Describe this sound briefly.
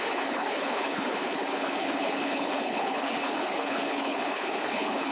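A 2000 mm cast stretch film line running: a steady machine noise of its motors, rollers and winder, with a few faint steady tones.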